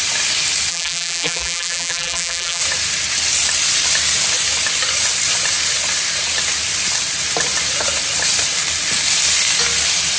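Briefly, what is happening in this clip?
Shredded cabbage and meat sizzling in a stainless steel wok as they are stir-fried.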